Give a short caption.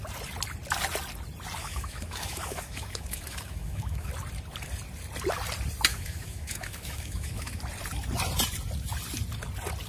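Shallow water splashing and sloshing in repeated short strokes as a person wades and grabs with bare hands and feet in ankle-deep floodwater, over a steady low rumble.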